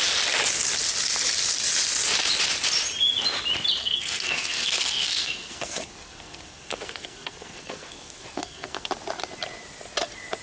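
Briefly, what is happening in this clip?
Dry sticks and twigs rustling and crackling as they are picked through by hand.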